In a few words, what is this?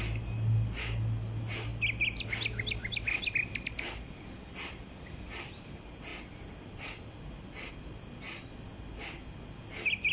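breathing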